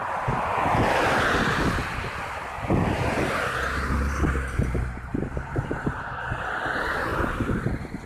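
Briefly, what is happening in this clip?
Cars passing close by on a road.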